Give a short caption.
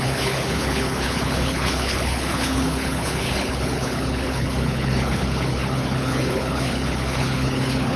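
Wood hammer mill plant running.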